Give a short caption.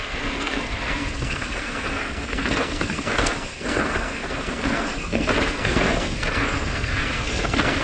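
Mountain bike rolling fast over rocky, gravelly singletrack: a steady rumble of wind on the microphone and tyres on dirt.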